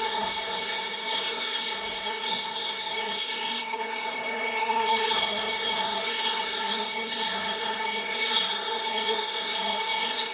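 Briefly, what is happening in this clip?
Table saw running with a steady whine while hardwood strips are ripped along the fence. The cutting hiss comes in three passes with short breaks between them.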